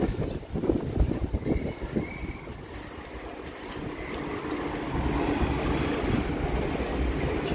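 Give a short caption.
Bicycle rattling and knocking as it rides over brick paving, with wind on the microphone.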